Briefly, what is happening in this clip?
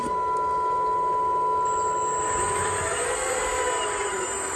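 A 1/8-scale RC hydraulic excavator's electric hydraulic pump and valves whining steadily as it works.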